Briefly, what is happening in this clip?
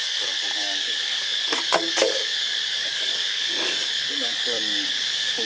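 Steady, high-pitched drone of insects, two held tones without a break.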